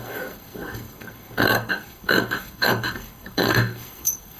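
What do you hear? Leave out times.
Steel dressmaking scissors cutting through fabric, a series of about ten short, irregular snips along a seam.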